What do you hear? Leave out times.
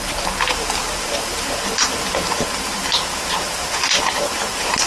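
Origami paper crinkling and crackling as fingers press and crease the edges of a folded paper hat: a dozen or so sharp, irregular crackles.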